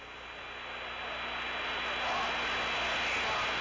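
Large stadium crowd, a steady noise of many voices slowly growing louder, heard on an old television broadcast soundtrack with a thin steady high tone over it.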